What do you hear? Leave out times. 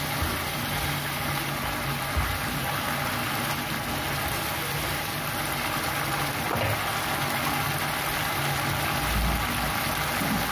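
Shrimp and petai in a thick spiced sauce simmering and sizzling in a frying pan while being stirred with a spatula.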